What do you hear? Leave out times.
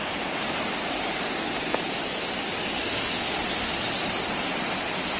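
Heavy rain falling on a flooded street while a torrent of muddy floodwater rushes across it, a steady unbroken wash of water noise.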